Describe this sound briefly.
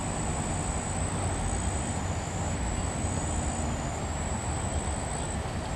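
Outdoor ambience of insects trilling steadily in a high, thin chorus over a low rumble.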